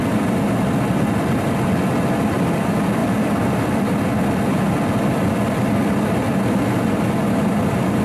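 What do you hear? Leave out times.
Homemade venturi propane forge burner, its jet made from a 0.8 mm welding nozzle, running with a steady roar as its blue flame plays on a steel rod.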